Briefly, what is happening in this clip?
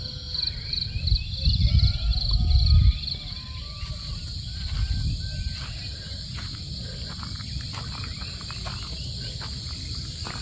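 Crickets or other insects chirring in a steady, fast-pulsing high chorus.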